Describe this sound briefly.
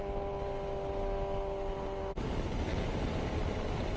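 Motorcycle engine pulling hard at highway speed.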